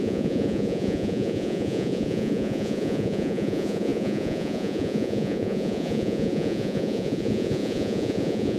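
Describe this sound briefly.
Steady tyre road noise and wind rush of a car cruising on an expressway, a loud, even rumble.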